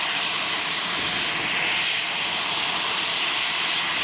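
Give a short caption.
Twin turbofan engines of an Airbus A320-family airliner running at takeoff power as it rolls down the runway: a loud, steady jet engine noise with a strong high hiss.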